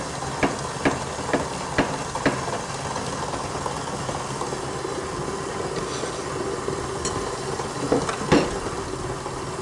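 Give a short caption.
Electric stand mixer running steadily as it beats cream cheese with instant pudding mix.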